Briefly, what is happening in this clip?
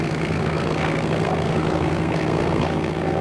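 An engine idling steadily with a constant low hum.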